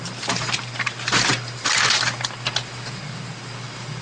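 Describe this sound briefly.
A few scattered taps, clicks and rustles of hands handling a target while setting it up.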